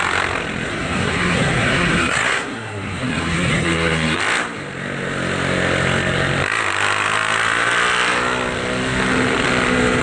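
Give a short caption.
Honda CG 150 Titan's single-cylinder four-stroke engine running through a short straight-through exhaust pipe, loud and frantic. The pitch climbs repeatedly as it accelerates, with several brief dips where the revs drop between gears.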